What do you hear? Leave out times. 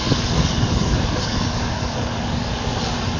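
QJ-class 2-10-2 steam locomotive No. 7081 working a passenger train toward the listener: a steady low rumble of exhaust and running gear.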